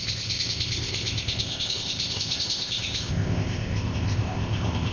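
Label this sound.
lovebird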